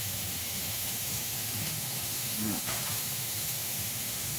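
Pork belly sizzling steadily on a tabletop barbecue grill, over the constant low hum of the overhead ventilation fan drawing the smoke away.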